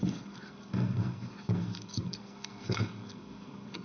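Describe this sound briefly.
Scattered metallic clicks, clinks and knocks of a screwdriver and small parts as a Fiat Dino wiper motor is taken apart on a workbench.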